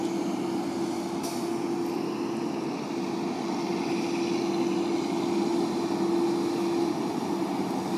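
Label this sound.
truck engine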